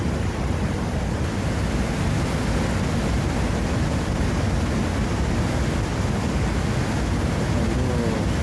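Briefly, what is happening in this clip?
Steady rushing of a fast mountain stream, an even, loud noise with no let-up that covers all other sounds.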